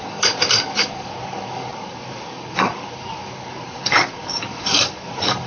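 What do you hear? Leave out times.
Metal kitchen tongs clicking and clinking against a ceramic bowl while food is set into it.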